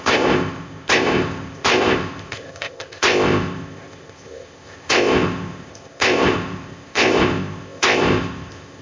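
Nine handgun shots at an unhurried pace, each with a reverberant tail off the walls of an indoor range. After the last shot a steady hum comes in near the end.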